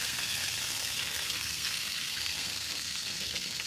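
Whole fish frying in hot oil in a metal wok: a steady sizzle with fine crackling.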